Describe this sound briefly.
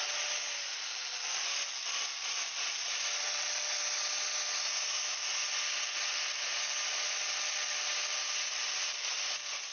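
Angle grinder grinding a freshly welded steel bar: a few knocks and clatter of handling.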